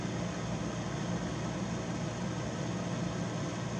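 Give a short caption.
A steady mechanical hum made of several fixed tones, like a motor or machine running without change.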